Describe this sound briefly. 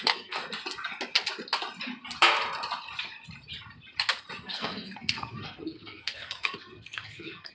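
Hailstorm: hailstones hitting the ground and nearby surfaces as dense, irregular clicks and knocks over a steady hiss.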